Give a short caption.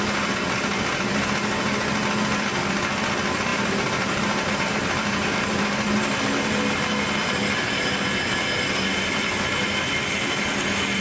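Hyd-Mech S-20A Series II horizontal band saw running: a steady machine hum from the motor and blade drive.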